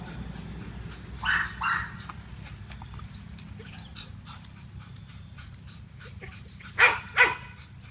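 Dog barking: two quick pairs of short barks, one pair about one and a half seconds in and another about five seconds later, over a low steady hum.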